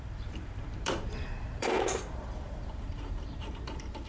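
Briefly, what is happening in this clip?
Light metallic clicks and clinks of a socket and extension on a loosened 14 mm exhaust mounting bolt as it is worked out.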